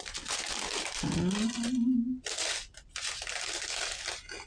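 Clear plastic packaging of a diamond painting kit, its drill bags, crinkling as it is handled, in three or four stretches of rustling with short gaps between them.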